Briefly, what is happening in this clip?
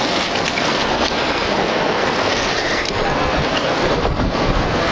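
Wind buffeting the microphone over steady surf and shallow water washing at the shoreline, on a rough-surf day.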